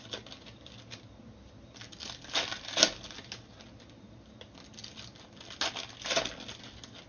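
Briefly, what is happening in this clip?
Plastic wrappers of Panini NBA Hoops basketball card packs being torn open and crinkled by hand, one pack after another.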